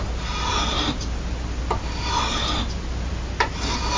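Knife blade drawn across the oiled fine stone of a Smith's Tri-Hone: three scraping strokes about a second long, spaced about 1.7 s apart, each starting with a light click. These are fine-stone passes that clean up the edge.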